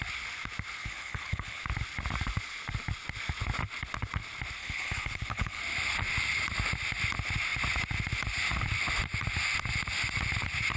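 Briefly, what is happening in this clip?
A windsurf board sailing over choppy water: water rushing and slapping against the board in rapid irregular thumps, with wind buffeting the action camera's microphone.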